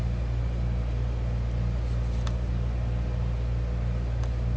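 Steady low electrical hum of room tone, with a few faint clicks from a vape box mod being handled.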